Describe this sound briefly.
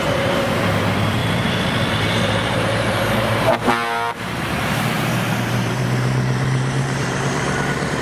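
Heavy Scania trucks driving past one after another, their diesel engines running loud and steady, one of them a V8 with open pipes. Truck horns sound several times.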